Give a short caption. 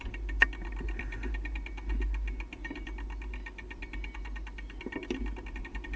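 Bicycle ridden along a dirt forest trail: a rapid, fairly even run of ticking and rattling.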